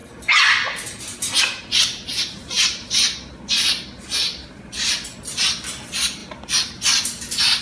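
Umbrella cockatoo screeching: one loud, harsh scream about half a second in, then a long run of short raspy bursts, about two or three a second, while it flaps its wings with its crest raised.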